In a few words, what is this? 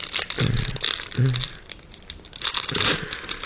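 foil wrapper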